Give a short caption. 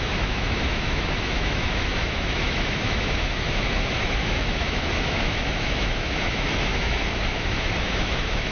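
Shihmen Dam's spillway discharging floodwater with the floodgates fully open, releasing as much water as they can: a loud, steady, unbroken rush of falling and churning water.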